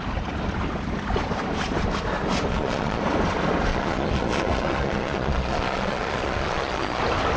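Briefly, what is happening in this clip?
Shallow river water rushing steadily over a riffle, with wind on the microphone and a few faint scattered ticks.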